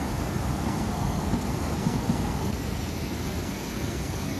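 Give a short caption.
Waterfall pouring down a rock face into a pool: a steady rush of falling water.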